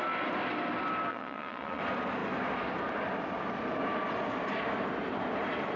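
Boeing 777-200ER's twin Rolls-Royce Trent 892 turbofans at takeoff power during climb-out: steady jet noise with a high fan whine that slowly falls in pitch as the aircraft passes.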